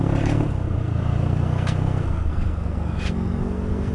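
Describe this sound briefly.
Motorcycle engine running under way, heard from on the bike.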